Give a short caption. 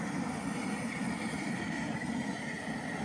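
Gas torch burning with a steady rushing roar as its flame singes the hide and bristles of a slaughtered pig.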